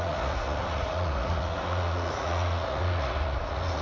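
Aircraft engines running: a loud, steady rush with a steady mid-pitched tone and a low hum that pulses a few times a second.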